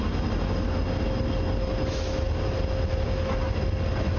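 Freight cars of a passing train rolling by: a steady low rumble of steel wheels on rail, with a steady whine running through it.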